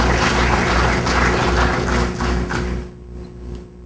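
Audience applause: many scattered claps, fading out about three seconds in.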